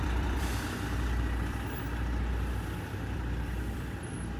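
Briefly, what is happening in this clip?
Diesel engine of a large tag-axle motorcoach conversion running steadily at low speed as the coach manoeuvres and drives off, with a few short air hisses from its air brakes.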